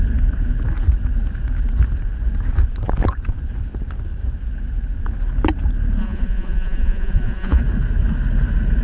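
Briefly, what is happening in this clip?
Sea water heard from under the surface: a steady muffled low rumble with a steady higher hum, broken by a couple of sharp clicks.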